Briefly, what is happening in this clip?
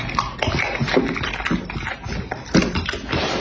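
A dog chewing and biting food, with irregular short crunching and smacking bites.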